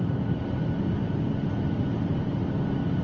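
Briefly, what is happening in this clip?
Steady cabin noise inside a Boeing 737 MAX 9 on approach: the hum of its CFM LEAP-1B turbofans and rushing airflow, with a faint steady whine above it.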